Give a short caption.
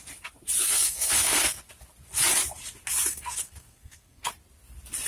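Irregular rustling and scraping from hands handling parts and a paper towel at the bench.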